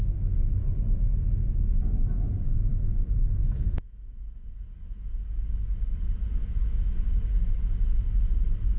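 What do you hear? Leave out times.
Steady low rumble on board a ferry under way at sea, cut into several short stretches that start and stop abruptly.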